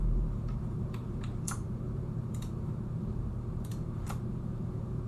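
Irregular computer mouse and keyboard clicks, about nine scattered sharp clicks, over a steady low hum.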